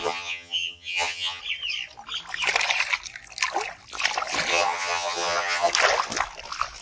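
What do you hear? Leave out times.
Shallow muddy paddy water splashing and sloshing in irregular bursts as a large fish thrashes while being grabbed by hand.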